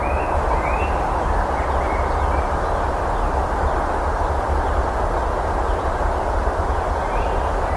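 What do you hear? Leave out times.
2M62U twin-section freight diesel locomotive, with two-stroke V12 diesel engines, running in the distance as it approaches with its train.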